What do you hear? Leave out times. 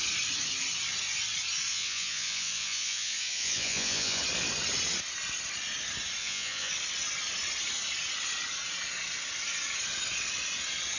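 Compressed-air spray gun hissing steadily as it sprays liquid sound-deadening compound into a wheel arch.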